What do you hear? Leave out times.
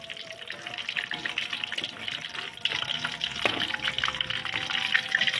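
Hot cooking oil sizzling and crackling in a wok as pieces of fried tofu in tapioca batter are lifted out on a perforated metal skimmer.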